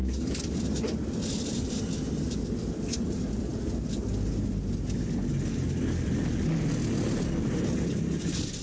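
Road and tyre noise of a patrol car heard from inside its cabin as it slows from highway speed onto the shoulder, a steady low rumble with a few scattered sharp ticks.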